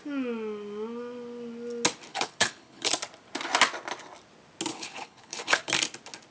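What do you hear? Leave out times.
Fingerboard clacking on a wooden fingerboard park.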